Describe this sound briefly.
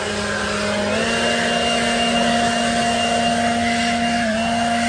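Wild Badger Power 40V cordless electric leaf blower running: a steady motor whine over a rush of air.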